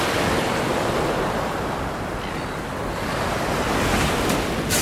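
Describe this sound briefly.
Small waves breaking and washing up a pebble beach, a steady surf that swells and ebbs with each wave.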